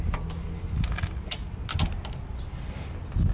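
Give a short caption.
Metal clicks and clinks of a lock-nut key socket and wheel brace being fitted onto a locking wheel nut on an alloy wheel.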